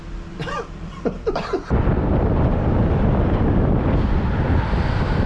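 A few short vocal sounds like coughs or grunts, then, about a third of the way in, a sudden steady rush of wind and road noise from a car driving with its window open.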